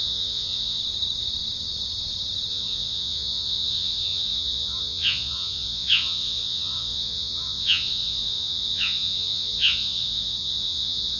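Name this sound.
bird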